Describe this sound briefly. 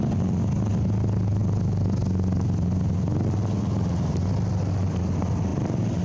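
Steady low rumble of a running engine, with a faint steady high hiss above it.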